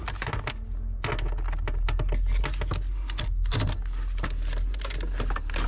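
Scattered metallic clicks and rattles of hand tools and loose bolts being handled while a 13 mm bolt is taken out of a car. Near the end a power tool runs in one loud burst of about a second.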